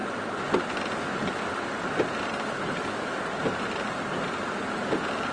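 Steady rain-and-vehicle noise inside a car cabin, with a short squeaky thump about every second and a half, four times, in the rhythm of windshield wipers sweeping the glass.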